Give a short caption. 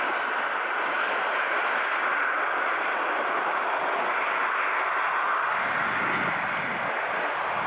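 Jet engines of a Lufthansa Boeing 737 on final approach, running steadily as the airliner comes in low, touches down and rolls along the runway.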